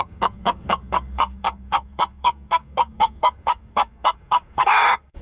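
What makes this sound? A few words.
chicken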